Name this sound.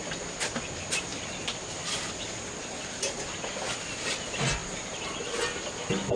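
chicken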